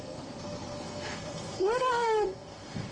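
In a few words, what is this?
cry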